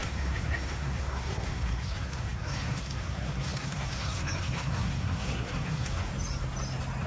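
A dog panting faintly over a steady low hum.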